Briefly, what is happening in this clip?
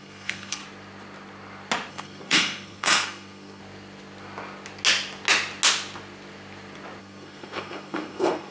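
Sharp plastic clicks as a Samsung smartphone's snap-on back cover is pressed into place around its edges, the clip tabs snapping home. There are over a dozen clicks, the loudest coming in quick runs of two or three.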